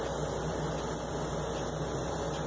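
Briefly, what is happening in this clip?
Crawler-mounted hydraulic anchor drilling rig's engine and hydraulics running at a steady, unchanging pitch while the rig works casing drilling.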